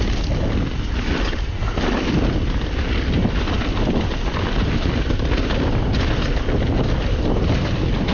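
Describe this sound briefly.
Mountain bike descending a muddy trail at speed: tyres running over the dirt and the bike rattling over bumps in many sharp knocks, under steady wind noise on the microphone.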